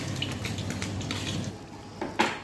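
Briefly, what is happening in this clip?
Metal utensils clinking and scraping against steel cookware during cooking.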